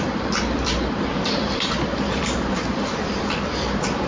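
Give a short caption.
Two people eating rice and curry with their fingers, heard close up: chewing and lip-smacking, a run of irregular sharp wet clicks.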